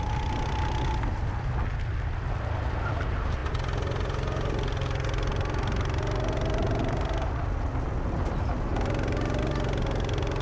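Go-kart engine running hard under load as the kart laps, its note easing off briefly twice and climbing again in between. Wind rushes over the onboard microphone.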